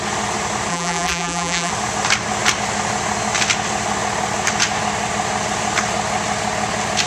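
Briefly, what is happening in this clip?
Fire engine running steadily at the scene, its engine driving the pump that feeds the hoses, with a low even drone.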